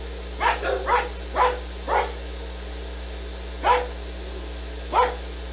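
A dog barking: a quick run of five short barks about half a second in, then two single barks spaced a little over a second apart.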